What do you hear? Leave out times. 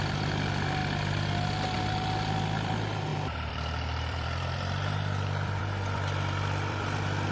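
Sonalika DI 47 RX tractor's diesel engine running steadily as it hauls a trolley loaded with mud over a dirt track.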